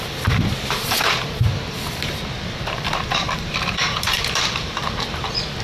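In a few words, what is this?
dog playing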